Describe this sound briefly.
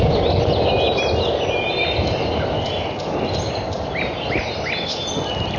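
Songbirds singing, many short chirps and quick whistled notes from several birds, over a steady low rush of outdoor background noise.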